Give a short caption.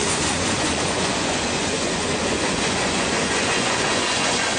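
CSX mixed freight train's cars rolling past at a grade crossing.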